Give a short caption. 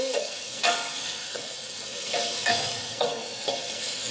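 Ground spice paste and green chillies sizzling in hot oil in a wok, while a spatula stirs them with irregular ringing clinks and scrapes against the pan.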